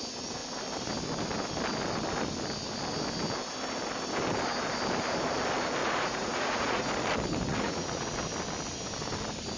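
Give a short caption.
FPV quadcopter's electric motors and propellers running in flight, a loud continuous buzzing whine whose pitch and strength shift as the throttle changes, mixed with wind rushing over the onboard microphone.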